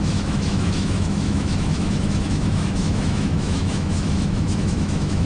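Repeated scrubbing strokes of a paintbrush on a wall surface, a few a second, over a steady low hum.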